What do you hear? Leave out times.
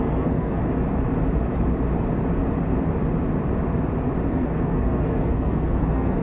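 Steady cabin noise of an airliner in cruise flight: the constant, unchanging sound of engines and airflow heard from inside the cabin.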